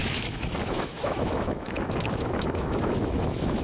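Wind buffeting a camera microphone outdoors, an uneven rumbling rush with scattered crackles, as the camera moves fast over snow.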